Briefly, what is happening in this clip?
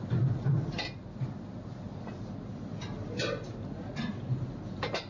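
Kitchen clatter of dishes and metal utensils.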